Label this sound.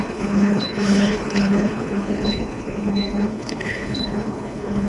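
photocopier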